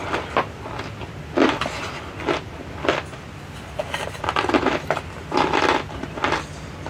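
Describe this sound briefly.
Raw cornstarch being chewed close to the microphone: an irregular run of sharp crunches in clusters, with short pauses between mouthfuls.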